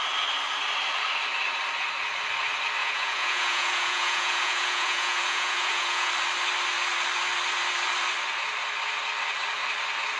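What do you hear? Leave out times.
Model train running past: the motor whirs and the wheels clatter continuously over the model track.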